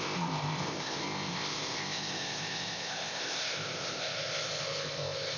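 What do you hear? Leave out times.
Modified Case 1370 pulling tractor's engine running flat out under the load of the sled, a loud steady engine note that sags and recovers slightly a couple of times.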